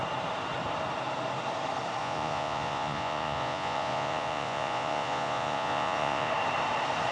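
Embraer E175 airliner's General Electric CF34 turbofan engines running at low power, a steady whine and rush that grows a little louder near the end.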